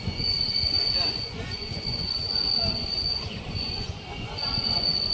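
Passenger train's wheels squealing against the rails: a high, steady squeal that breaks off and comes back several times, over the low rumble of the rolling coaches.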